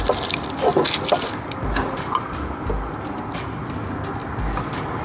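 A few sharp clinks and rattles of a glass jar knocking against a glass measuring cup during the first second and a half. Faint handling ticks follow, with one more light clink about two and a half seconds in.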